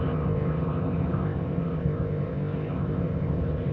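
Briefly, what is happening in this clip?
Large engine running steadily at a constant speed, a loud even drone that holds the same pitch throughout.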